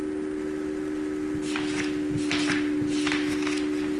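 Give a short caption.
A steady low two-tone hum.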